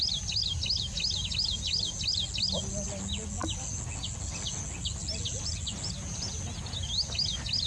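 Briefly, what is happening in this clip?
Rufous-fronted prinia singing.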